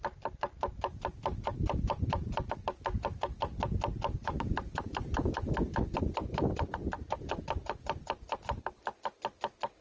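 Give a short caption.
Cleaver chopping onion on a wooden cutting board.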